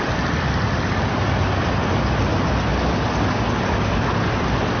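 Steady hiss of freezing rain (ice rain) falling on wet pavement, with faint scattered ticks.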